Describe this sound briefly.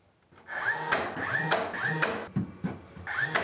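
A few light clicks.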